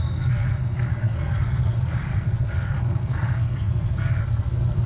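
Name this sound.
bald eagle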